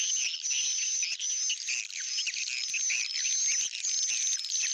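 Recorded edible-nest swiftlet lure sound: dense twittering and chattering of swiftlets with a high chirp repeating about twice a second. It is a stereo mix of a 'calling' track and a 'roosting' track, made to draw swiftlets into a swiftlet house.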